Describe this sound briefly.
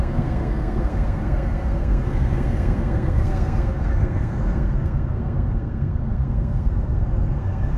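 Steady engine drone and tyre rumble inside a moving car's cabin, cruising at an even speed.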